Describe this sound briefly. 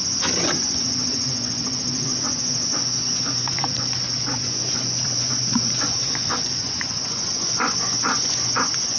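Steady, high-pitched chirring of an insect chorus, with scattered light knocks and clicks.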